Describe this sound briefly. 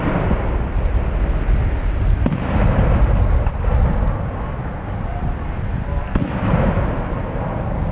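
Aerial fireworks shells bursting overhead.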